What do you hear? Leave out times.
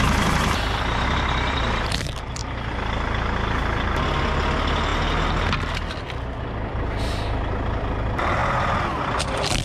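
Vehicle tyres slowly rolling over and crushing objects, such as a mobile phone and a drink can, over the steady low rumble of an idling engine: a run of short clips with crunches and sharp cracks of plastic and metal giving way.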